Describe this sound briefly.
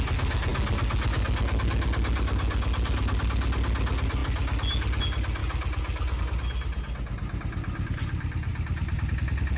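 Small mini pickup truck's engine running close by with a steady, rapid chugging beat as the truck pulls out and drives off.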